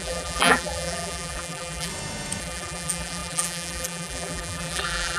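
One sharp click a little under half a second in, then a few faint small ticks: a precision screwdriver set down on a tabletop and small metal parts being handled.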